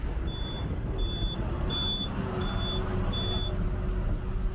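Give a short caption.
A KSRTC bus running on the road, heard from inside the passenger cabin as a steady engine and road rumble.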